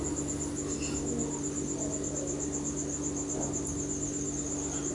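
A faint, steady high-pitched trill pulsing evenly, like an insect, over a low steady hum.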